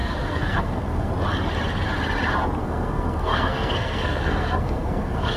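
Spinning reel being cranked to reel in a hooked catfish, over a steady low rumble of wind on the microphone.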